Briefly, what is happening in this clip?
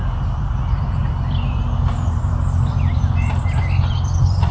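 Birds singing in the background, many short high chirps and whistles, over a steady low rumble on the microphone.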